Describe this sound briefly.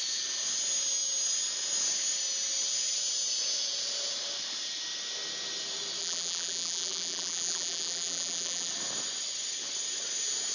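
Angle grinder with an abrasive disc grinding the splined shaft of a truck differential pinion turning in a lathe: a steady high-pitched hissing grind.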